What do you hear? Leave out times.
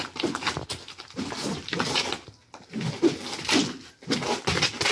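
Sparring sticks clacking against each other and landing hits in quick, irregular flurries, with short lulls between exchanges.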